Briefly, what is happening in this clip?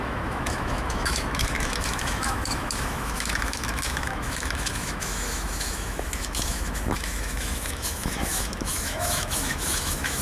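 Aerosol spray-paint cans hissing in short bursts.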